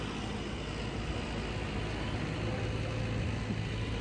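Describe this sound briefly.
Heavy machine's diesel engine running steadily, its low hum shifting slightly in pitch now and then.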